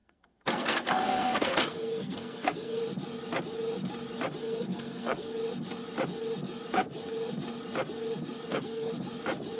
Sound effects > Objects / House appliances
canon pixma print colour1
Recording of a Canon Pixma TS3720 all-in-one printer. To get this recording, the microphones were placed inside the edge of the printer. Then we set the printer off. Do not attempt this yourself without an expert assisting you, as I had a printers expert with me when setting this up.
ASMR, Canon, Canon-Pixma, computer, ink-jet, Inkjet, mechanical, nk-jet, nostalgia, office, Pixma, printer, printing, robot, technology, work